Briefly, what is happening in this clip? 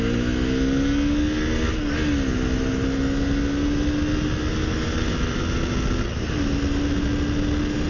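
Honda CBR250R's single-cylinder 250 cc engine accelerating hard from a first-gear launch.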